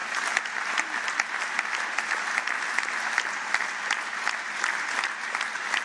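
A large seated audience applauding: dense, steady clapping with many sharp individual claps.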